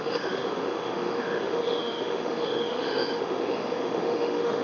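Outdoor ambience: scattered short, high bird chirps over a steady low hum.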